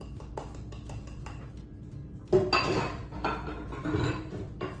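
Small ceramic bowl clattering against a metal sink as it is put down, a loud clink about two seconds in followed by a few more knocks, after light taps as flour is emptied out of it.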